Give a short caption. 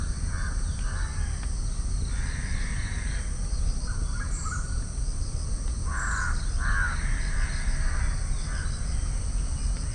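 Birds cawing again and again, over a steady high-pitched whine.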